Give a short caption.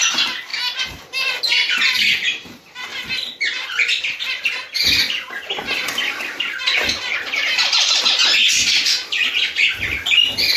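A cage full of small finches chirping and calling over one another in a dense, continuous chatter of short high notes.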